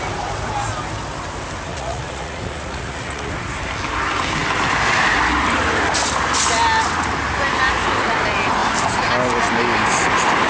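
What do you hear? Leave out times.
People talking in the background over a steady low rumble of vehicles.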